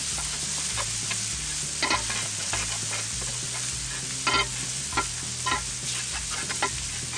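Lamb fillets and onions sizzling steadily on a hot steel fire plate, while a metal spatula scrapes across the plate several times.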